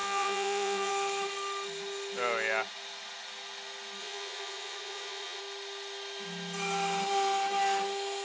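Desktop CNC router's spindle whining steadily while its single-flute end mill cuts plywood in two louder stretches, near the start and again about six seconds in. A short rising machine whine comes about two seconds in.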